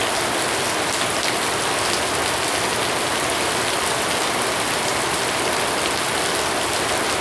桃米里水上巷3-3號, 埔里鎮 - heavy rain
heavy rain
Zoom H2n MS+ XY